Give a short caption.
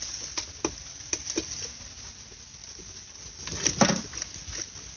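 Canal water splashing and sloshing in a few short bursts as a collapsible net fish-and-shrimp trap is worked at the side of a small wooden boat, with a steady high-pitched hum underneath.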